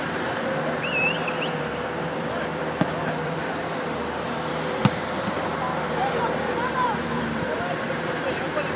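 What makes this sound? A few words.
shouting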